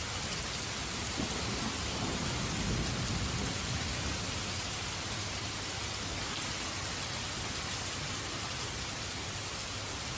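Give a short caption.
Heavy downpour of rain falling steadily.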